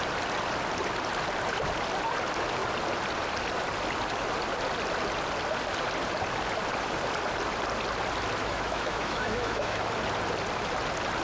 Linquan Lane, Taipei - the streams